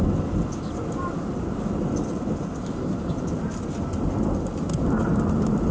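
Thunder rumbling low during a thunderstorm, swelling just after the start and again near the end, with a faint patter of rain.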